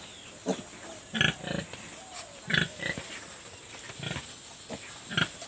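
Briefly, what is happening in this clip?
Pigs grunting and squealing in short, scattered calls, with brief quiet gaps between.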